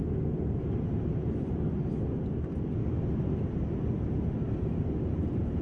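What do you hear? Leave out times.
Steady low rumble of engine and airflow noise inside the cabin of a Boeing 787-9 airliner, with no marked change in level.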